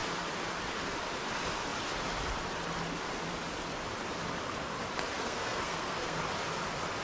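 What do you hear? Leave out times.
A steady rushing noise, with a faint low hum coming and going underneath.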